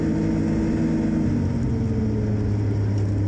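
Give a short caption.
Snowmobile engine running along a trail, its pitch rising and falling repeatedly as the throttle is opened and eased off.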